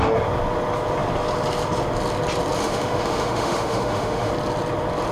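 Kitchen fan running with a steady, even hum, with one sharp knock about a third of half a second in.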